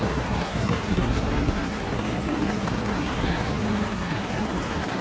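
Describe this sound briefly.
Wind buffeting the microphone outdoors: a steady rushing noise with a heavy low rumble.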